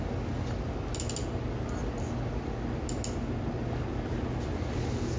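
A few sharp computer mouse clicks: one at the start, a quick cluster just over half a second in, and a double click about two and a half seconds in. They sit over a steady low hum.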